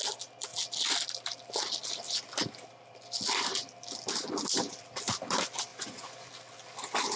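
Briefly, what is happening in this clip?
Clear plastic wrapping and a plastic card holder crinkling and rustling in irregular bursts as a stack of trading cards is handled.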